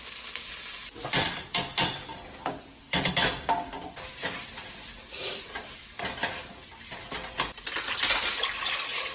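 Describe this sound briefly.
Home cooking sounds: food sizzling in a pan while a utensil stirs and clicks against the cookware.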